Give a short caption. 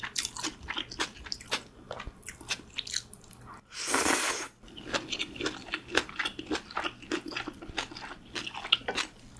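Close-up eating sounds: chewing and crunching on takeout pork belly and spicy stir-fried noodles, with many small wet clicks.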